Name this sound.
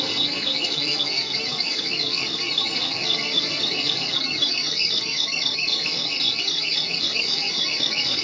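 alarm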